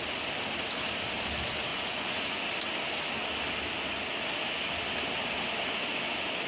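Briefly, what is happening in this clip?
Torrential rain pouring down steadily in a storm, an even hiss of heavy rainfall with a few faint ticks of drops.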